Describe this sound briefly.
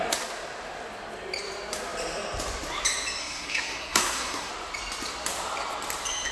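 Badminton rackets striking the shuttlecock during doubles rallies: many sharp strikes at irregular intervals, echoing in a large sports hall, with background voices.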